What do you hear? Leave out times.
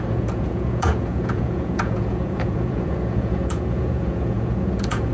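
Metal lock pick working the pins of a lock cylinder under tension: scattered faint clicks at an irregular pace.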